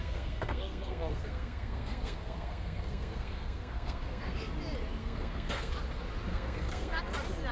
南大路觀光夜市, Hsinchu City - walking through the night market
Walking through the night market, Traffic sound